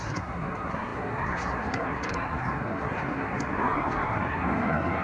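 Steady outdoor background noise, a low even hiss and hum, with a few faint ticks.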